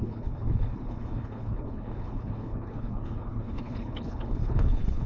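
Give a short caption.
Car driving at highway speed, heard from inside the cabin.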